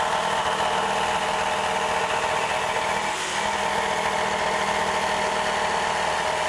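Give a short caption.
Bosch cordless jigsaw cutting through plywood, the motor and blade running steadily.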